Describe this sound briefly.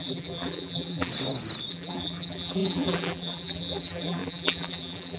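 Crickets trilling in one unbroken high-pitched note.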